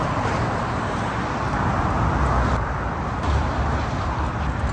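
Steady road traffic noise, cars driving past on a busy street.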